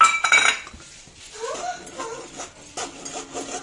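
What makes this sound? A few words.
sieve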